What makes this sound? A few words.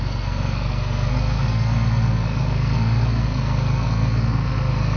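diesel engine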